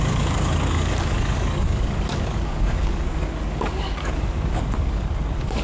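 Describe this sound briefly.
Tennis ball struck by racquets in a rally.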